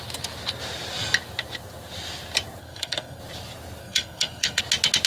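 Ratchet wrench clicking while water pump bolts are snugged down: scattered single clicks, then a run of about seven quicker clicks a little past four seconds in.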